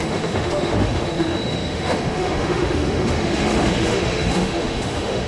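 Workshop background noise: a steady mechanical din with scattered clicks and knocks.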